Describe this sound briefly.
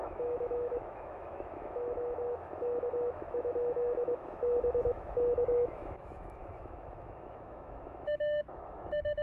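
Morse code from the Elecraft K1 transceiver's speaker.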